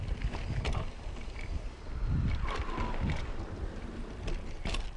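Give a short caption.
Wind buffeting the microphone while a mountain bike rolls over a rough trail, with scattered sharp clicks and knocks from the bike.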